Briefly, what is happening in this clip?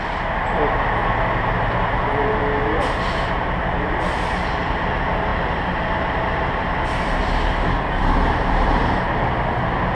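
Vehicle engines running at a checkpoint lane, a truck among them.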